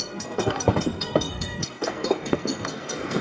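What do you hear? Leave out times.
Narrow-gauge passenger car rolling along the track, its wheels clicking and clacking over the rails, with frequent short knocks and rattles throughout.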